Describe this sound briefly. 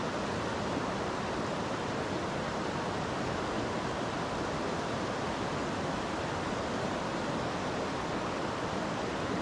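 Shallow, rocky mountain river rushing over stones and through riffles: a steady, even rush of water.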